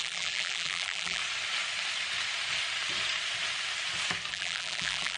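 Chicken and mixed vegetables sizzling steadily in a frying pan, stirred with a spatula that knocks against the pan a few times.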